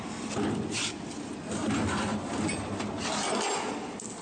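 Sheets of paper rustling as a stack of notes is leafed through by hand: several short rustles over a steady background.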